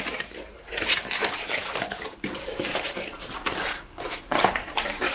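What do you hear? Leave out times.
Small cardboard shipping box being opened by hand: irregular rustling, scraping and tearing of cardboard and packing paper.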